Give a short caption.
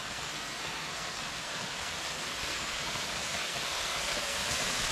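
Steady rushing noise of flowing water, growing slowly louder.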